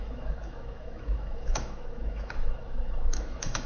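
A few faint, sharp computer keyboard keystrokes, spaced irregularly through the second half, as a couple of keys are typed.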